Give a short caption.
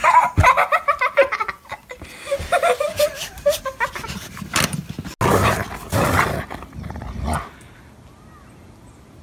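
Dogs playing in snow: scuffling through the snow.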